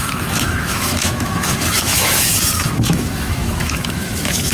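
Gloved hands handling a rack of raw pork back ribs on butcher paper while the membrane is peeled off: paper rustling and crinkling, a few small clicks, and a dull thump about three seconds in.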